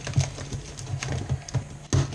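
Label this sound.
cardboard box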